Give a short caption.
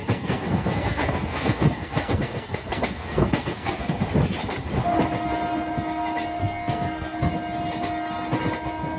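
MEMU commuter train running at speed, heard from on board: the wheels clatter over the rail joints under a steady rumble.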